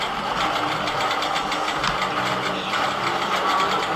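Longarm quilting machine stitching steadily, its needle and hopping foot running in a fast, even rhythm. A single sharper click comes about two seconds in.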